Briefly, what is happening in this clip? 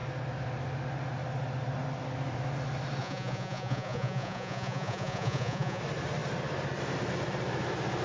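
A Caltrain diesel locomotive passes close by, pulling bilevel commuter cars. Its engine makes a steady low drone over loud wheel and rail rumble.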